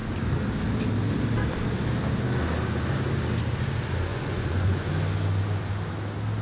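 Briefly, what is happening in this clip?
Street traffic: a motor vehicle's engine running close by with a low, steady hum, over general road noise.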